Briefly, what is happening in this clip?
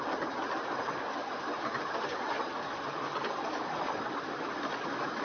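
A steam-hauled 15-inch gauge miniature railway train running steadily along the line, heard from an open carriage window: a continuous noise of the carriages and wheels on the rails.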